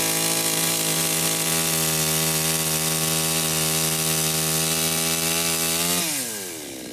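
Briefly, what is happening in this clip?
Two-stroke Salem Master gas chainsaw cutting the trunk of a small tree at full throttle in four long runs.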